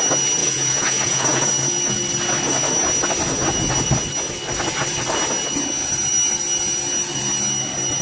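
Greenworks pressure washer running steadily, its high-pressure spray hissing against a pickup truck's front wheel and fender, with a constant high motor whine.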